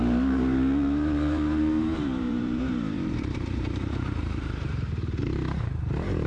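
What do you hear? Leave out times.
A 450cc motocross bike's engine being ridden hard, revving up and backing off again and again as it goes through turns.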